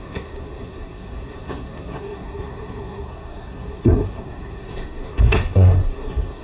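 A sharp thump about three and a half seconds in, then a quick cluster of two or three louder knocks about a second and a half later.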